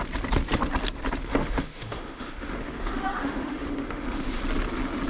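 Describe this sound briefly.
Mountain bike ridden fast down a rocky dirt trail: tyres rolling over dirt and loose stones.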